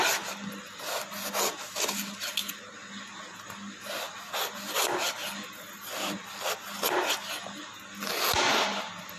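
Chef's knife slicing a carrot lengthwise into thin slabs on a plastic chopping board: a slow, irregular series of rasping cuts, each ending in a tap of the blade on the board, the loudest knock about eight and a half seconds in.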